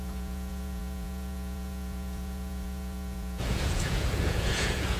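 Steady electrical hum from the church sound system with no one speaking. About three and a half seconds in, it gives way to a livelier room sound with faint rustling and footsteps as the pastor walks up to preach.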